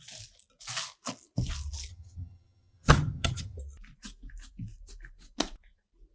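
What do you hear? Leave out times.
Hands working a soft, sticky yeast dough: irregular tearing and squishing sounds as the dough is pulled and pressed.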